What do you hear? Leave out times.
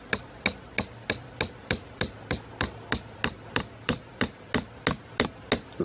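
Back of a small axe hammering a U-shaped steel wire pin into sandy ground, metal on metal with a short ring to each blow. A few spaced blows.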